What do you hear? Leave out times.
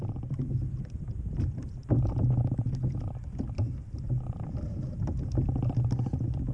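Wind rumbling on the microphone and water lapping and slapping against a kayak's hull, with scattered knocks.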